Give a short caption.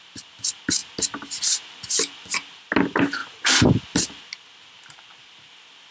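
White block eraser rubbed across pencil lines on drawing paper: a few soft quick strokes.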